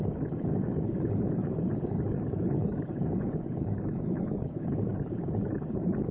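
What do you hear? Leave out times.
Steady low rushing noise of an underwater ambience, with no distinct events and no clear pitch.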